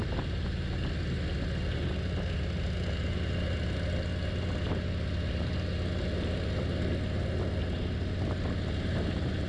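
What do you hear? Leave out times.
Harley-Davidson Road King's V-twin engine running steadily at cruising speed, heard from the rider's seat, with wind and road noise over it.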